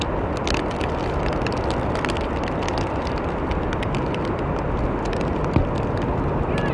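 Outdoor ambience in a heavy snowfall: a steady soft rushing with scattered faint ticks, and one sharp click about five and a half seconds in.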